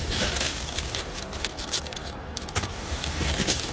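Carded fashion jewelry being handled in a cardboard box: irregular light clicks, clinks and rustles of metal pieces and paper cards, over a steady low hum.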